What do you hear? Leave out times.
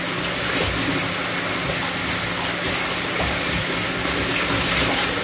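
Pork pieces simmering in a thin sauce in a frying pan, the sauce bubbling and sizzling steadily.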